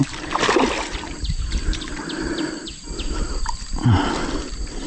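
A bird calling in a quick run of short, falling chirps over a steady high hum, with a brief low grunt about four seconds in.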